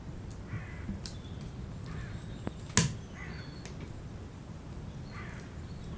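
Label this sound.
bird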